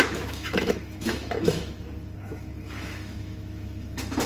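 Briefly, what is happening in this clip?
Kitchen clatter.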